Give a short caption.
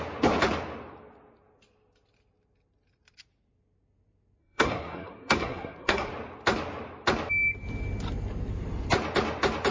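Ported CZ P-10 F pistol firing.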